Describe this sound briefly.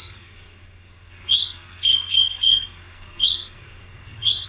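Small songbirds calling.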